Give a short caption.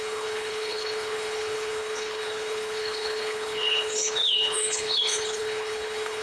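A steady pure tone near 450 Hz, a brainwave-entrainment tone, sounds throughout over a nature recording of wild birds chirping and singing with a light background hiss.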